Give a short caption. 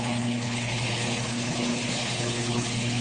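John Deere riding lawn mower's engine running at a steady speed as the tractor drives across the lawn.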